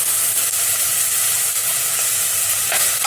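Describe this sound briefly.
Chopped onion and garlic sizzling in hot oil in a stainless steel saucepan, stirred with a wooden spoon that now and then clicks and scrapes against the pot.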